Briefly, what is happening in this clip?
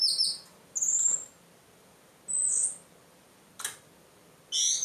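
Orange-banded thrush (anis cendana) singing in its cage: bursts of quick, varied, high whistled and twittering phrases with sweeping pitch, broken by short pauses, with a few sharp clicks in between.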